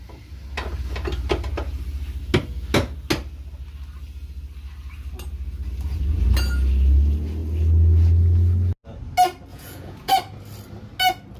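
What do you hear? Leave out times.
Scattered sharp metallic clinks and taps of hand tools against steel leaf-spring shackle hardware, during a rear shackle replacement.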